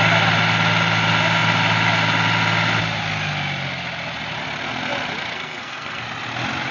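John Deere 5105 tractor's diesel engine running at a steady idle, its hum quietening about halfway through.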